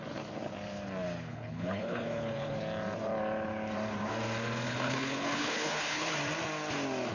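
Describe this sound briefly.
BMW E36 engine revving hard, its pitch climbing and dropping repeatedly as the car is driven sideways, with tyres squealing and skidding.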